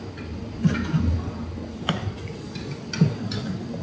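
Four faint, sharp clicks spaced unevenly about a second apart over quiet room tone.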